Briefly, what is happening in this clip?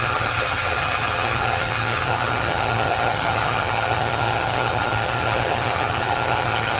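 Small milling machine spindle running steadily with a fly cutter cutting teeth in a brass clock wheel blank.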